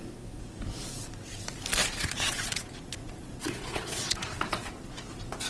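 Paper pages of a picture book rustling and crinkling as they are handled and turned, a run of short scraping rustles starting about a second in.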